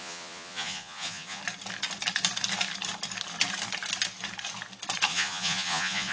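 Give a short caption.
Wire balloon whisk beating eggs in a glass mixing bowl: a fast, dense clatter of the wires against the glass.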